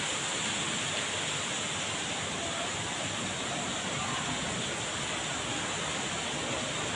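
Waterfall and the rocky stream below it, water rushing steadily and loudly over stones.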